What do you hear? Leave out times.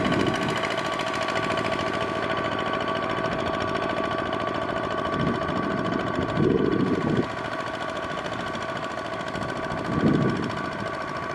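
Single-cylinder diesel engine of a walk-behind two-wheel tractor running steadily under load as its cage wheels churn through flooded paddy mud. The engine note holds a constant pitch, with several brief low surges scattered through.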